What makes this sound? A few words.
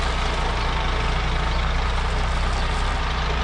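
diesel engine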